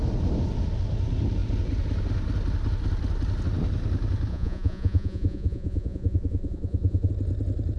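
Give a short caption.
Ducati Monster S2R 1000's air-cooled L-twin engine, first running on the move with wind noise.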